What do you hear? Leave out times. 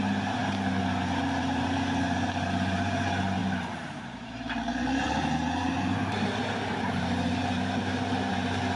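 Caterpillar D6R XL bulldozer's diesel engine running hard at close range.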